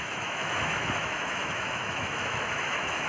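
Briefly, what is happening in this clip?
Rain pouring down: a loud, steady hiss.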